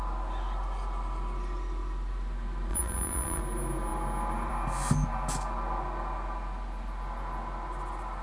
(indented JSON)
{
  "title": "lippstadt, light promenade, installation the mediator",
  "date": "2009-10-17 14:13:00",
  "description": "the installation is part of the project light promenade lippstadt curated by dirk raulf\nfurther informations can be found at:\nsound installations in public spaces",
  "latitude": "51.68",
  "longitude": "8.34",
  "altitude": "79",
  "timezone": "Europe/Berlin"
}